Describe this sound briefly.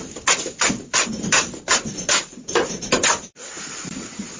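Hand plastering of sand-and-cement mortar on a ceiling with a trowel.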